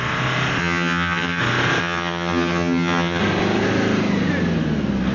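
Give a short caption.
Nissan 4x4's engine revving up and down under load as it drives over soft sand dunes.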